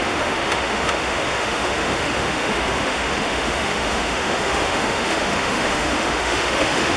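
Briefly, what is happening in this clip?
Steady rushing noise of wind and sea waves at a rocky breakwater, swelling and easing slowly.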